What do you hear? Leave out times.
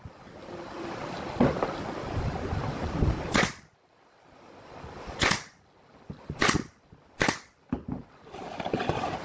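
Pine boards of a speaker box knocking sharply against each other and onto a wooden workbench as the panels are fitted together and set down.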